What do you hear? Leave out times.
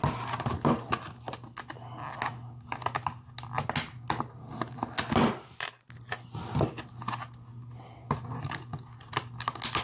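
A clear plastic retail box being handled and opened by hand: irregular clicks, taps and crinkling of stiff plastic, with short tearing sounds as the seal is picked open.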